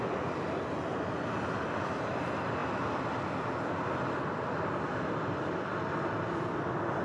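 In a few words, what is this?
jet engine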